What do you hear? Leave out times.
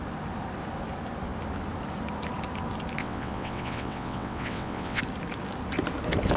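A cat chewing and biting at scraps of food, with faint irregular clicks.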